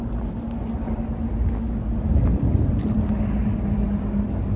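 A motor engine running steadily, a low drone with one held hum that drops slightly in pitch about three seconds in and slowly grows louder, with a few light clicks over it.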